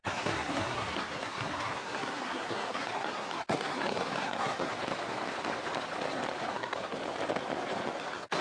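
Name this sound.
mortar and pestle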